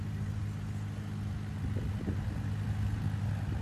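Vintage farm tractor engine running at a steady low speed as the tractor is driven slowly.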